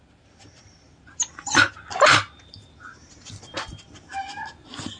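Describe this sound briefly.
Siberian husky puppy giving short, sharp barks.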